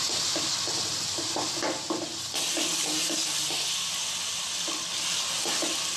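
A spatula stirring and scraping potato chunks through thick masala in a metal pot, in repeated short strokes over a steady sizzle of the frying oil. The potatoes are being fried in the masala and oil after a splash of water.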